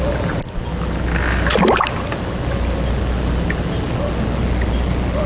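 Water sloshing and gurgling around a camera held in shallow seawater while a hand gropes at the sandy bottom, over a steady low rumble. A knock comes just under half a second in and a short bubbling splash about one and a half seconds in.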